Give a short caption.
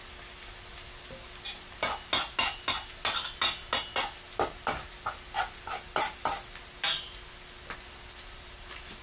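Cauliflower fritters frying in oil in a skillet with a steady sizzle, while a metal spoon clinks and scrapes in a stainless steel mixing bowl of batter.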